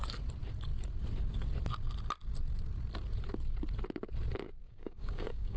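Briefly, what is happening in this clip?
Dry loess clay being bitten and chewed right at a lavalier microphone: a continuous run of crunching and crackling as the hard clay breaks and grinds between the teeth, with handling rumble from the microphone.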